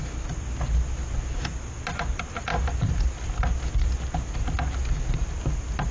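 Irregular light clicks and taps of a screwdriver and hands against the metal frame of an LCD panel as it is aligned and screwed into its chassis.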